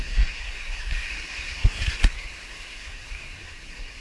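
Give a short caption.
Surf breaking and washing over a rocky shore, with wind buffeting the microphone in gusty low rumbles.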